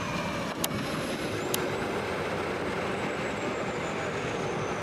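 Twin jet engines of an F/A-18E Super Hornet running as the jet rolls along the runway with its tailhook lowered: a steady noise with a high turbine whine that slowly falls in pitch. Two sharp clicks about a second apart near the start.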